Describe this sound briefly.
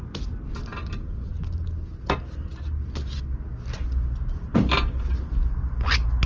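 Hand file scraping the rough spots off a freshly cast lead jig head in short, irregular strokes, deburring sharp points left by the mold.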